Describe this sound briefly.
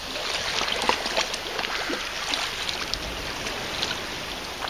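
Kayak paddle strokes through calm water: the double-bladed paddle dips and pulls, with irregular small splashes and drips and water washing along the hull.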